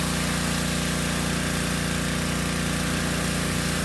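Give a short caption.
Yamaha PowerStroke 3100 PSI gas pressure washer running steadily, its small engine humming under the loud hiss of the high-pressure spray hitting the car.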